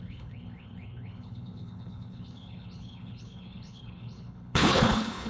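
Microwave oven humming as it runs with 12-gauge birdshot shotgun shells inside; about four and a half seconds in, a shell bursts with a sudden loud bang that dies away over about a second, scattering its birdshot.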